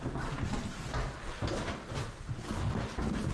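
Footsteps and boot scuffs on loose rock and rubble as several people scramble and walk: a string of irregular crunches and knocks.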